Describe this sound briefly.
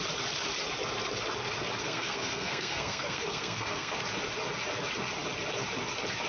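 Water jet pouring into a shallow concrete pool.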